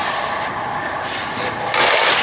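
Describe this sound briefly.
Sheets of printed paper rustling as they are handled.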